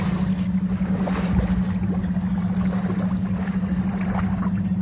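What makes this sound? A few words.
boat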